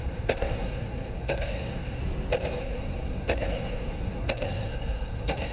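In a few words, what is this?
ticking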